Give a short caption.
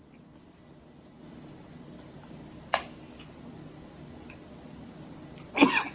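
Close-miked eating of steak.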